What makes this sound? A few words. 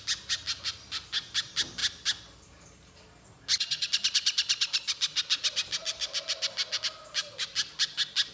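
spiderhunter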